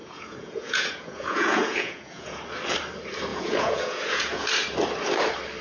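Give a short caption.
Long strips of paper swished through the air and rustling, in irregular short strokes.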